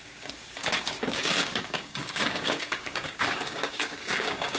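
Scratchy rustling, with light clicks and taps, on a hard plastic litter box as a cat climbs over its rim and into it. It starts about a second in and comes in irregular bursts.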